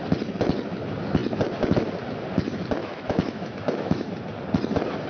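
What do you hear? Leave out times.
Consumer firework batteries (cakes) firing in a dense, continuous barrage.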